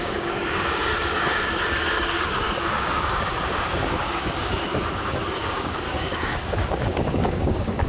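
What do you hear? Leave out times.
Motorbike riding through city traffic: engine running, with road and wind noise rumbling on the microphone throughout.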